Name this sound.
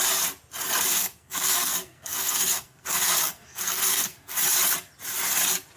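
hand saw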